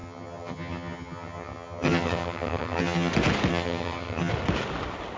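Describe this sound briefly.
Gunfire and artillery fire.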